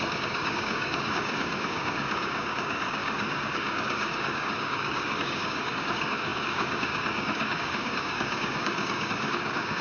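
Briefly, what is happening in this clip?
Diesel train running along the track.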